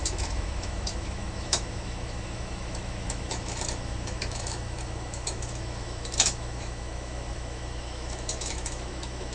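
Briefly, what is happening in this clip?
Hand-turned lathe chuck and tap being backed out of a freshly tapped hole: scattered small metallic clicks and ticks, with three sharper clicks spread through.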